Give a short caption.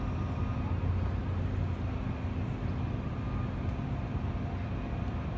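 A steady low engine hum, running evenly with no sudden sounds.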